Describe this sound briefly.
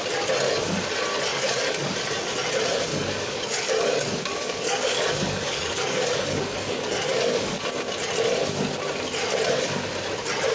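A 10-head multihead combination weigher running.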